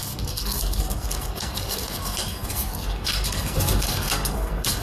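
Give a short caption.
Hands unpacking a power cord: the cable knocks against the cardboard box as it is lifted out, and the paper wrap is rustled and pulled off the coil, making many sharp clicks and crackles.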